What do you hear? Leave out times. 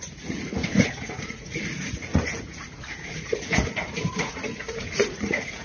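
Pigs and ostriches eating from metal feed bowls: irregular clinks and knocks of snouts and beaks against the metal, with the pigs chewing and grunting.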